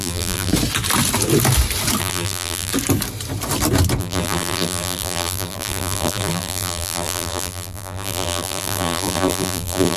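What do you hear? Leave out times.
Irregular light knocks, clicks and rustling from hand work trimming back material inside a van.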